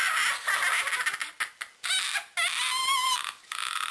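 Girls' high-pitched, shrieking laughter, first breathy and rapidly pulsing, then in several short squealing bursts.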